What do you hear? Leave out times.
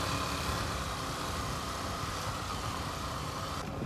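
Motor scooter riding over a dirt road: steady engine hum with tyre and wind noise.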